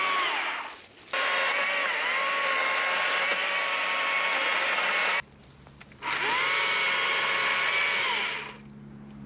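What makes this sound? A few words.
chainsaw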